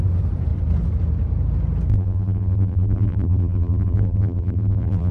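City bus running, heard from inside the passenger cabin: a loud, steady low rumble of engine and road noise with a few light clicks and rattles, picked up by the phone's own microphone without the clip-on mic.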